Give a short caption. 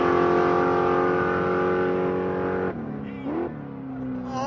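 Drag-racing street car engines run loud at a low idle. They step up to steady raised revs and hold them at the starting line.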